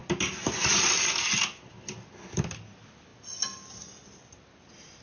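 Granulated sugar poured from a metal measuring cup into saucepans of water: a hissing pour lasting about a second and a half, then a few light clinks of metal on metal, one ringing briefly.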